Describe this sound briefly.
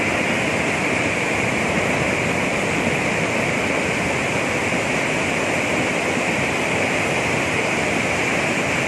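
Steady rush of a swollen mountain river in flood, fast muddy water pouring over boulders and gravel.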